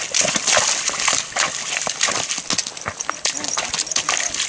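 A ridden horse's hooves stepping and shifting on stony ground: a scatter of irregular clops and knocks.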